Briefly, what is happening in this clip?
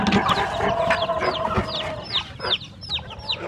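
Filipino native chickens clucking.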